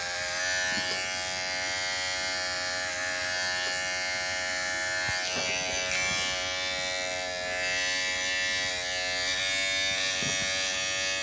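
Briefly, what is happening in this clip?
Cordless pet hair clipper buzzing steadily as it trims the coat on a dog's leg, its pitch dipping slightly now and then.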